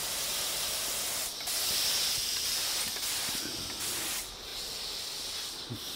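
Paint spray gun hissing as primer is sprayed, stopping briefly a few times, about one, four and five and a half seconds in.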